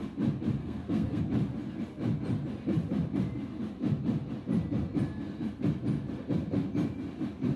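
Continuous rhythmic drumming with a dense low rumble, many quick hits repeating evenly, typical of a marching band's percussion section.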